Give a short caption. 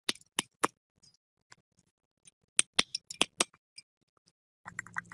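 A run of sharp metal clicks and clinks as pliers and loose parts knock against a small two-stroke engine's crankcase half during its strip-down.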